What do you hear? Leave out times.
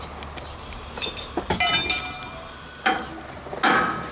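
Metal clinks.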